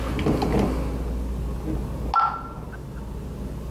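Home security alarm keypad being disarmed: a knock at the start, a few faint key taps, then one short beep from the keypad a little past halfway.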